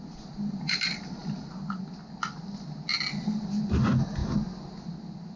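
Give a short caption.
A person drinking from a glass: quiet sips, swallows and small mouth clicks.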